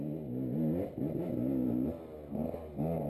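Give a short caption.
Enduro dirt bike engine revving hard as the rider climbs a steep dirt trail, the throttle opened and eased again and again so the pitch rises and falls; it grows louder as the bike nears.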